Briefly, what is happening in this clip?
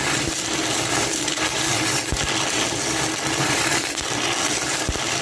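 Stick-welding arc on a 6010 electrode crackling steadily while running an overhead root pass on a steel butt joint.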